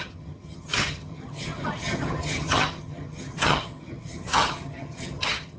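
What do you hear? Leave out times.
Hammer blows on iron being forged for a tractor trolley hook.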